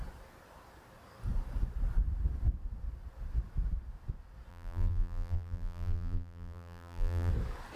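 Strong, gusting wind buffeting the microphone: a low rumble that comes in about one and a half seconds in and rises and falls in gusts. At the very end comes a sharp crack of an iron striking a golf ball cleanly.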